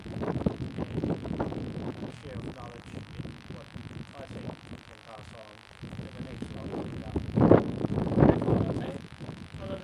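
A man talking, the words indistinct, with a pause in the middle and a louder stretch of speech near the end.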